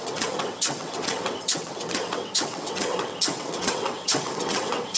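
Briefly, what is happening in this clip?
Stamping press running a progressive die on 0.32 mm aluminium strip fed from a coil.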